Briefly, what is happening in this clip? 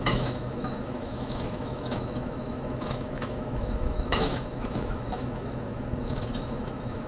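Mostly near silence, with scattered faint taps and clinks of a steel bowl against an aluminium pressure cooker as soaked rice is tipped into the water.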